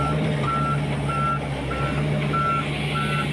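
Volvo wheeled excavator at work: its diesel engine runs with a steady low drone while its warning alarm beeps in one high tone, about twice a second.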